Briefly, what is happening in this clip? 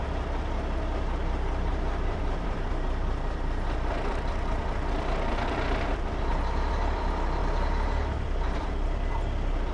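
Heavy truck diesel engine running steadily at low speed, with a few short air-brake hisses.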